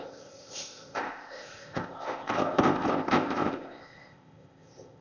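A run of short knocks and rustling scrapes from handling, ending about four seconds in.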